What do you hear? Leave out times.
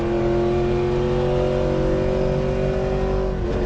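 Race car engine revving hard up through the gears.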